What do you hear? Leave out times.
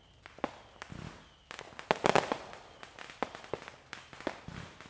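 Fireworks display: an irregular string of aerial shell bangs and sharp crackling pops.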